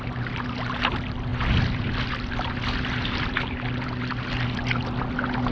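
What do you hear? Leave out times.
Choppy lake water splashing and slapping against a kayak's bow and hull as it cuts through small waves, in irregular splashes over a steady low hum.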